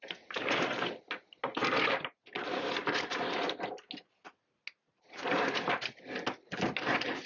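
Plastic lipstick and lip gloss tubes clicking and clattering as they are picked up, sorted and set down on a wooden tabletop, in several short bursts of handling noise with pauses between.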